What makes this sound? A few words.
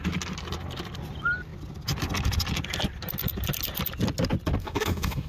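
door trim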